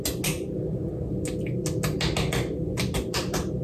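Palms and fingers patting a liquid skincare product, toner from a pink bottle, onto the face: light, quick pats in three short bursts, about sixteen in all. A low steady room hum lies underneath.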